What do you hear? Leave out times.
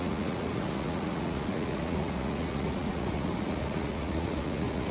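Steady, even noise of a running electro-galvanizing wire production line, with a low steady hum beneath it and no distinct knocks or changes.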